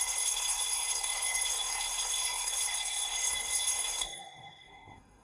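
Alarm clock ringing with a loud, steady ring that cuts off a little over three and a half seconds in, the ring fading out over about a second afterwards.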